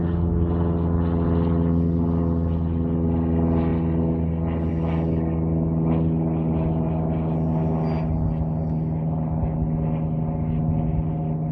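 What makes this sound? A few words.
boat motor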